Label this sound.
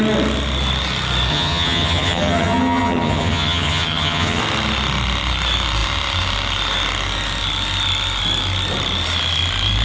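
cow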